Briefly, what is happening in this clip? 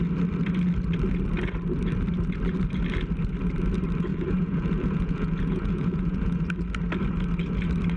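Steady, loud wind rumble over the microphone of a bike-mounted GoPro on a road bike being ridden.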